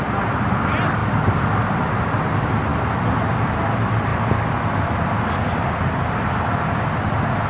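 Steady outdoor background noise with a low rumble, with faint distant shouts from players on the field and a single soft knock about halfway through.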